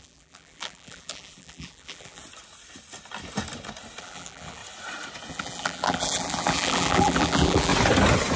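Footsteps crunching in snow: faint, scattered steps at first, then quick, loud running crunches from about five and a half seconds in, with the jostling of a handheld phone.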